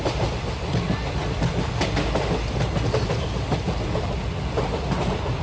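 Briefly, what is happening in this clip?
Toy train's locomotive running on its track: a steady low motor rumble with many small clicks from the wheels on the rails.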